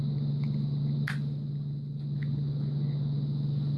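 Plastic housing half of a butane torch lighter clicking into place: one sharp snap about a second in, with a few fainter plastic clicks, over a steady low hum.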